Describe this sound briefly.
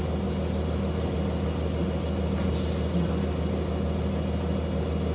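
City transit bus heard from inside: its drivetrain whine falls as the bus slows to a stop, the engine idles steadily at the stop.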